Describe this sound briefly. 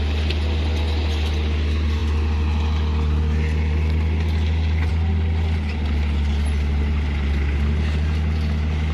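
Truck engine running steadily with a constant low drone.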